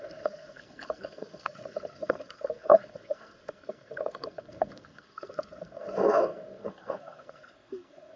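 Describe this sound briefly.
Underwater sound picked up by a camera during a river dive: scattered clicks and knocks over a steady hum.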